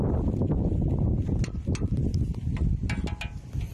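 Wind buffeting the microphone outdoors, a loud uneven rumble, with a few light clicks in the second half.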